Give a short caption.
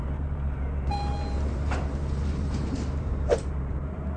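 Elevator car in motion.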